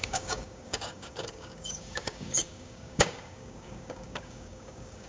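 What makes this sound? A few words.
instrument container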